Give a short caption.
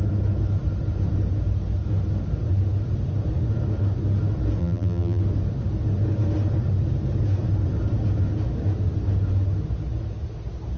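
Running noise inside the cabin of the Saphir Odoriko, a JR East E261-series electric express train, moving at speed.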